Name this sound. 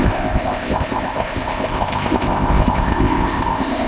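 outboard motor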